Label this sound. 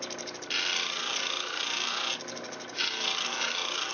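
lapidary wheel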